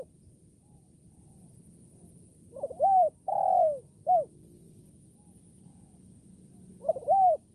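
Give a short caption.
Spotted dove cooing.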